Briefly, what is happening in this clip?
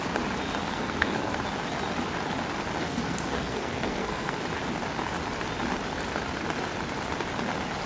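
Steady rain falling on wet pavement and puddles: an even hiss with now and then a sharper drop hit.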